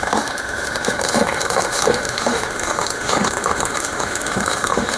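Keurig single-serve brewer dispensing hot water into a plastic container of oats: its pump runs with a steady hum over the sound of the stream pouring in. Irregular light clicks come from a spoon stirring against the container.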